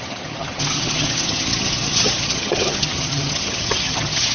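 Diced squash sizzling in oil in a wide pan, a steady frying hiss that starts suddenly about half a second in and stops suddenly near the end, with one light knock in the middle.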